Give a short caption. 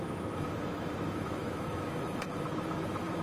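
Light aircraft's piston engine and propeller running steadily at low power, a constant drone heard from inside the cockpit while rolling on the runway after landing.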